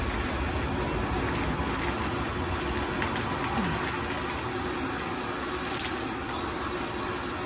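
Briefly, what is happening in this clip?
Hose-fed foam sprayer spraying warm soapy water onto a pony's coat, a steady hiss with a faint low hum underneath.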